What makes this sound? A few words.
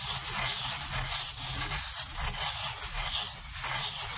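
pumice stone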